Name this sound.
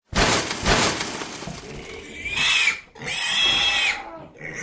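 pig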